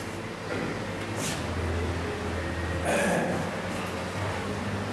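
A low steady rumble, strongest in the middle. About three seconds in, a person makes a short breathy vocal noise.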